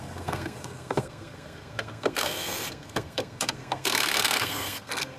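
Cordless power driver running in two short bursts, about two seconds in and again about four seconds in, each with a faint whine as it spins bolts. Scattered clicks and knocks of tools and parts come between them.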